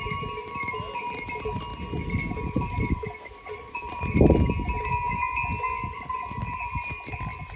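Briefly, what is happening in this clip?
Flock of sheep wearing bells, many bells jingling together steadily.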